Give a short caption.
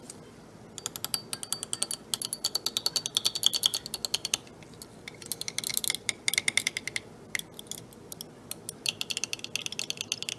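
A glass stirring rod clinking rapidly against a glass beaker and thermometer while stirring, a fast run of small glassy clicks with short breaks.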